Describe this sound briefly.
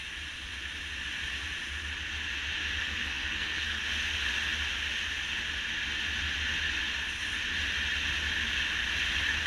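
Motorcycle riding along at speed: wind rushing over the camera microphone with a low buffeting rumble, over the steady sound of the engine.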